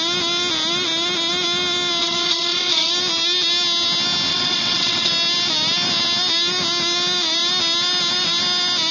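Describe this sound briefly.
Cox Tee Dee .010 miniature two-stroke glow engine running flat out with a steady high-pitched whine, its pitch dipping briefly now and then. It is running a little rich.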